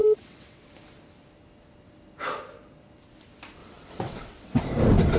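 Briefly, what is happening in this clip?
Three short, evenly spaced beeps of a mobile phone call being ended. Later come two loud bursts of thumps and knocking, the louder sounds here.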